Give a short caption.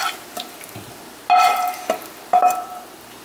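Wooden spoon scraping and knocking against a frying pan as pieces of chicken and potato are scooped out onto a plate. There are about seven sharp knocks, each ringing briefly.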